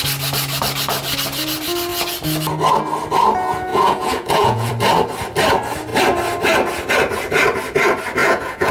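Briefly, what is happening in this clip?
Sandpaper rubbing quickly over a small hardwood knob.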